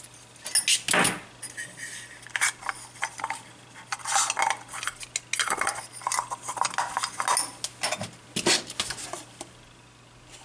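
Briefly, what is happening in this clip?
Handling noise from a Kiev 60 medium-format camera body and its accessories: irregular clicks, clinks and rubbing of metal and plastic parts.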